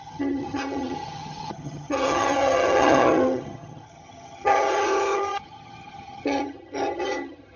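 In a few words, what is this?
train horn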